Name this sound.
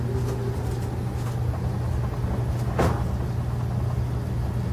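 hum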